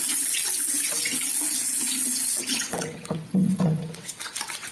Sound effects > Human sounds and actions
Washing my hands with soap, lathering then rinsing with water
soapy, hands, wash, covid, sink, hygenic, rinse, health, hygene, water, bathroom, clean, hand, Washing, soap